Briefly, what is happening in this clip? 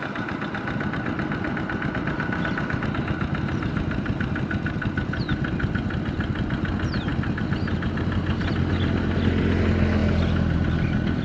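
Kubota RT120 walking tractor's single-cylinder diesel engine running steadily under load, a rapid even beat, as it drives its steel cage wheels through a flooded rice paddy.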